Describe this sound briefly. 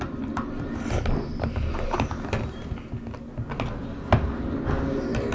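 Plastic spoon clicking and scraping against a plastic tub while stirring white glue and shaving cream into slime: a run of irregular light clicks.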